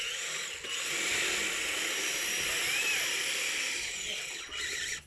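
Electric motor and gear drivetrain of an RC 6x6 rock crawler whining steadily as it drives, the pitch briefly rising and falling about halfway through; the sound drops away near the end.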